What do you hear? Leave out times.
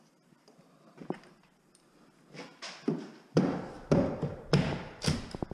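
Hammer and pry bar knocking and prying maple stair spindles and rail pieces loose: an irregular run of heavy wooden thuds and knocks.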